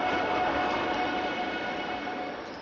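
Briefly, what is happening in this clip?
Electric commuter train (EMU) pulling into the platform: a swelling rumble of wheels on rail as it comes in.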